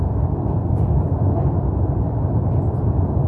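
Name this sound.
airbrush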